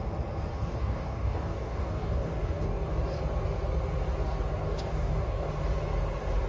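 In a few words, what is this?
low rumble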